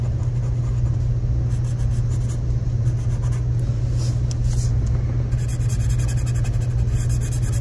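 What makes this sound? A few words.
marker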